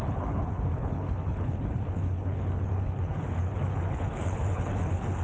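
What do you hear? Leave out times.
Car driving at a steady speed: engine and tyre noise heard from inside the cabin as a steady low rumble.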